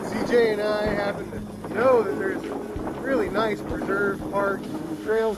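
Indistinct talking over wind buffeting the microphone, with a steady hum underneath from the moving Razor electric dirt bikes.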